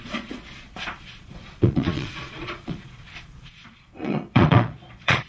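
Plywood being handled on a workbench: a few scattered wooden knocks and thumps, the loudest ones near the end, over quiet room tone.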